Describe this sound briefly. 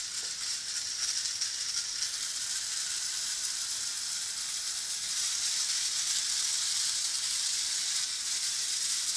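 Geared motors and compound omni-wheels of a LEGO robot running across a tile floor.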